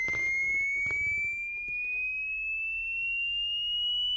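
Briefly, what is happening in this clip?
Smartphone speaker playing a single pure test tone that glides smoothly and steadily upward in pitch, from a low hum to a high whistle: a tone-generator frequency sweep.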